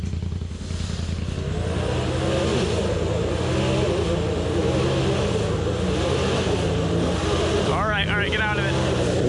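Polaris RZR side-by-side's engine working under load up a steep, rutted dirt climb, its revs rising and falling as the driver works the throttle. A short rising whoop sounds about seven and a half seconds in.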